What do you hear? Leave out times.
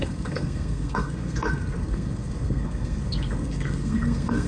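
Water dripping and splashing in a sink, with many small clicks and plinks.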